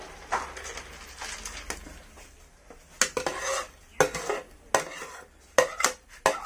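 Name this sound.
ladle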